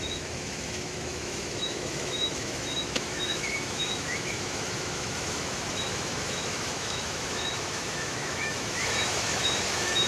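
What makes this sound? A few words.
fountain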